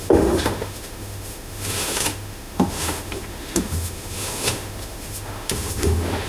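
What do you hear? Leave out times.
Wooden spoon stirring and beating a thick sesame-and-hazelnut paste in an aluminium pot.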